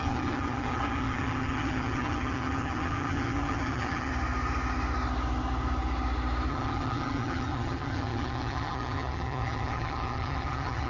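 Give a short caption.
Rail grinding train at work passing close by: its engines running and its grinding stones scraping along the rails in a loud, steady rumble and grind.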